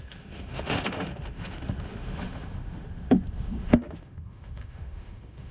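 Plastic cooler being handled: a plastic bait bag rustles inside it, then two sharp knocks about half a second apart as the cooler lid is shut.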